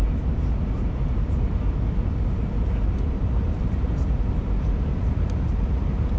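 Steady low rumble inside the cabin of an Airbus A321 in flight: engine drone and airflow noise heard from a window seat, unchanging throughout.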